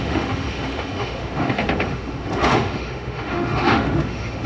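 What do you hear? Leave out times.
Sumitomo hydraulic excavator's diesel engine running steadily under load, with a faint steady whine. It is broken by irregular loud metallic clanks and thumps as the bucket digs into the soil bank.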